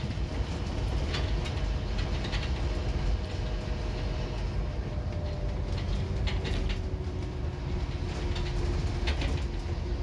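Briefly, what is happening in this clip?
Scania N230UD OmniCity double-decker bus under way, heard from the upper deck: a steady low drone of its five-cylinder diesel engine and road rumble, with a faint whine that slowly falls and rises in pitch and scattered light rattles and clicks from the interior.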